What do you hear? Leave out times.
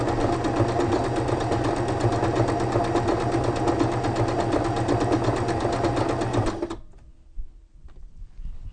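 Domestic sewing machine sewing a stretch stitch through a folded stretchy knit fabric sample.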